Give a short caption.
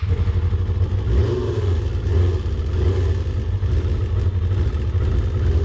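Kawasaki ZXR250 inline-four motorcycle engine starting up and running at a steady fast idle, cold and a bit rough on its old carburettors.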